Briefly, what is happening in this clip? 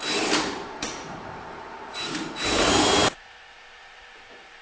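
DeWalt 20V Max cordless drill with a 3/16-inch bit drilling pilot holes for non-self-tapping metal screws.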